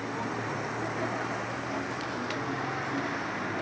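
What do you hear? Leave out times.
Steady hum of city street traffic.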